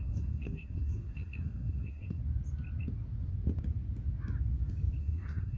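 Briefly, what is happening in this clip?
A bird calling over and over.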